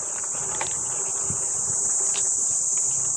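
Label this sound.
insects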